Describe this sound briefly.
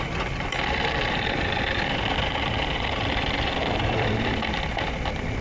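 Small propeller of a rubber-band-powered foam model plane whirring as its wound rubber motor unwinds, fading slowly, with a couple of sharp clicks.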